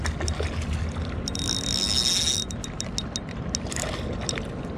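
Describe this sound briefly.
Spinning reel being cranked in several short spells, each a whirring with a high steady whine, with fine clicks between the spells. A low rumble runs under it throughout.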